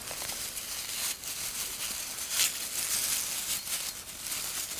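Dry grass rustling and crackling as hands twist and rub it into a tinder bundle. A continuous crisp crinkling, with louder crackles about a second and a half and two and a half seconds in.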